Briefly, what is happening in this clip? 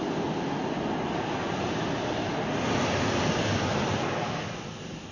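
Automatic car wash brushes and water sweeping over the car, heard from inside the cabin.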